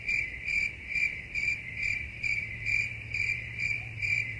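Regular high-pitched chirping like a cricket's, about two and a half chirps a second, over a faint steady low hum.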